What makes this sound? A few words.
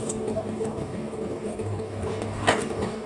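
MIG welder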